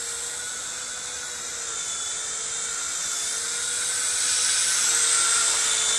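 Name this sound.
RC helicopter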